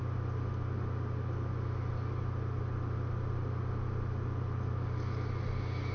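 Steady low hum with a faint thin tone and hiss, unchanging throughout: the background noise of the recording, with no distinct event.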